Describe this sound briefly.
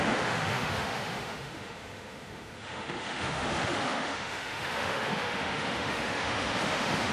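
Small waves washing up on a sandy beach, the surf swelling and fading a few times, with wind on the microphone.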